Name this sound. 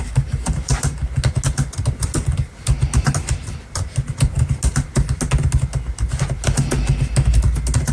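keyboard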